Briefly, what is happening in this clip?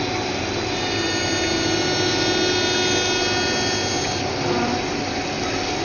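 A glass CNC milling machine's spindle runs as its tool grinds a thick glass workpiece under a coolant water spray.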